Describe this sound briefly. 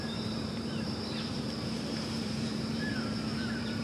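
Steady high-pitched insect chorus over a low steady hum, with a bird giving short series of chirps several times.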